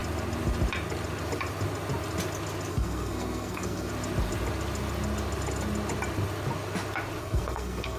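Wooden spoon stirring grated carrots into beef in a metal pot, with irregular knocks and taps of the spoon against the pot and a plastic container, over a steady low hum.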